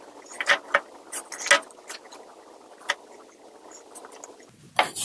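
Feathers being plucked from a dead wood duck: a few sharp snapping ticks, the loudest about one and a half seconds in, over a faint steady background hum.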